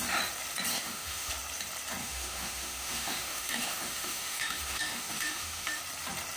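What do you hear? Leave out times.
Chopped onion and tomato sizzling as they sauté in oil in a stainless steel pot.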